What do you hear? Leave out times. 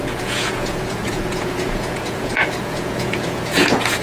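Playing cards handled close up: scattered soft rustles and clicks as a small packet is pushed, spread and squared.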